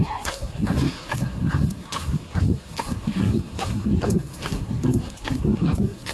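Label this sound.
footsteps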